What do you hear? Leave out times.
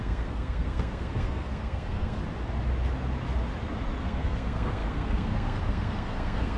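Steady vehicle noise.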